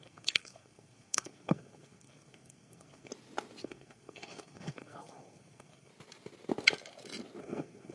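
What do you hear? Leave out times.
Close-miked biting and chewing of a slab of edible clay spread with chocolate paste: sharp crunches and chewing, coming in spells.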